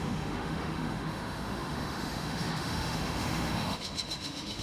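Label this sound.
traffic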